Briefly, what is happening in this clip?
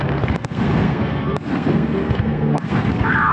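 Fireworks aerial shells bursting: a series of sharp bangs at irregular intervals, about half a dozen, over a steady din of background noise.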